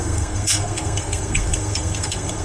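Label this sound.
whistle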